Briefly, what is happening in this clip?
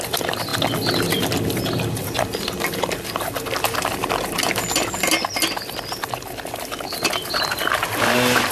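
Two boxer dogs eating smoked salmon from stainless steel bowls: continuous wet chomping and licking, with clinks of their muzzles against the metal bowls.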